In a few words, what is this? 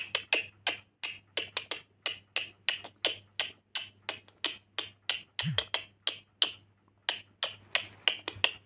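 lorikeet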